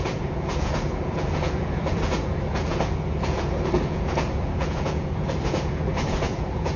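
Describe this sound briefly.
Diesel multiple unit train running at speed, heard from inside the carriage.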